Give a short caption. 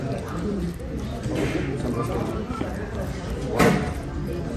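Background chatter of diners in a restaurant.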